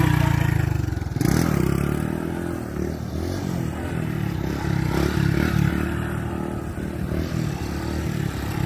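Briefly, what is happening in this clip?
Small step-through motorcycle engine idling steadily.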